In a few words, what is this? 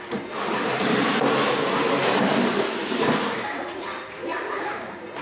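handling noise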